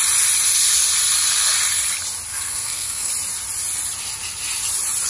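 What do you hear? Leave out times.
A fine shower of water hissing onto potting soil in a pot of cuttings.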